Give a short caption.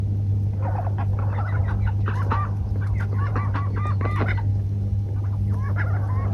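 Indian runner ducks giving soft, rapid quacking chatter in several short bursts, over a steady low hum.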